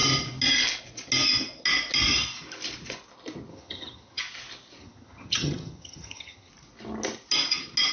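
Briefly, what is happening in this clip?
Metal spoon clinking and scraping against a ceramic plate in short, irregular strokes, scooping up the last of the rice.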